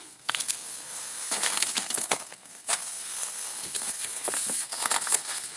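Paper and cardboard rustling and crinkling as hands rummage through an open cardboard shipping box, with many small crackles and scrapes.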